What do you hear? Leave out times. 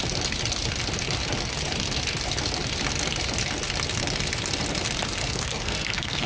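Steady rain falling: a continuous hiss dotted with many small ticks of drops striking close by.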